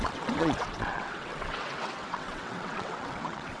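Shallow creek water running steadily over stones, with a few small splashes and knocks as a small hooked brown trout is brought into a landing net.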